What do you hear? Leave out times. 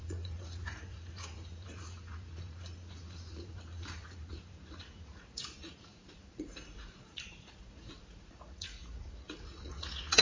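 Close-up chewing and biting of a mouthful of raw leunca berries (black nightshade) and rice: irregular wet mouth sounds and small crunches throughout.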